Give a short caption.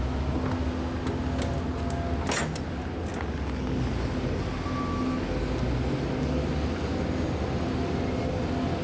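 Steady mechanical hum of aircraft ground equipment on an airport apron, with a low rumble and a few held tones.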